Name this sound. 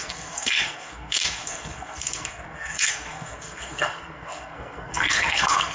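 washing vegetables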